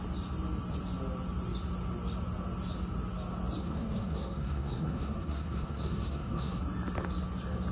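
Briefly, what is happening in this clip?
Cicadas droning steadily in a high-pitched, unbroken buzz, with a low steady hum underneath.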